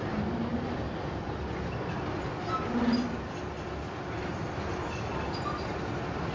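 Small cross-river ferry under way: its engine running steadily, mixed with the rush of water against the hull.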